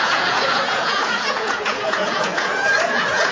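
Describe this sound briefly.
Comedy club audience laughing together, a steady wash of laughter with scattered sharp claps.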